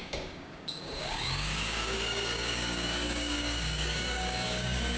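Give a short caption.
A quick run of short ticks.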